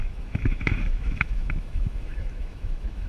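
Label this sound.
fishing reel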